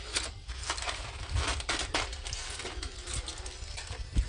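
Aluminium foil crinkling in irregular crackles as a crimped foil cover is pulled open over a baking pan.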